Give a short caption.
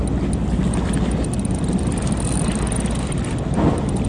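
Steady low rumble with a constant hum under it, mixed with wind and water noise, and a few faint soft knocks.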